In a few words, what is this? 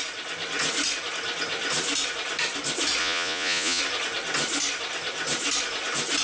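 engine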